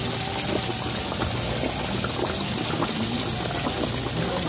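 Whiting fillets deep-frying in a pan of hot oil: a steady sizzle with many small scattered pops and crackles as the oil bubbles hard around the fish.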